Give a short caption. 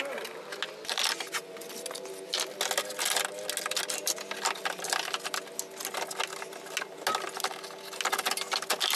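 Hand work in a car's engine bay: scattered clicks, knocks and rattles of tools and plastic parts being handled.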